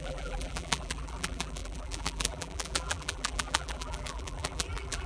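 Domestic pigeons close by: a scatter of small, sharp clicks and faint calls over a light low rumble.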